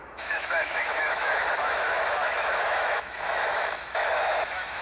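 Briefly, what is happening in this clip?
A railroad radio transmission over a scanner, unintelligible.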